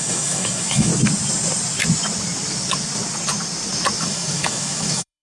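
A steady, high insect drone of crickets or cicadas, with a few sharp clicks and smacks scattered through it. The sound cuts out briefly near the end.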